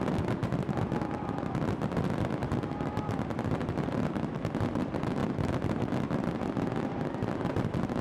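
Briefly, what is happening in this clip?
Fireworks display: a dense, continuous barrage of overlapping bangs and crackling aerial shells.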